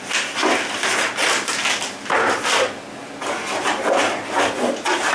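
Irregular rustling and scraping of paper, plastic sleeve and cardboard packaging being handled, as items are worked out of a cardboard box tray. The loudest scrape comes about two seconds in.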